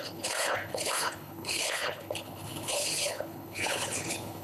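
Kitchen knife slicing through a raw peeled apple on a white cutting board, cutting it into thin slices: a series of crisp crunching cuts, about one every half second to second.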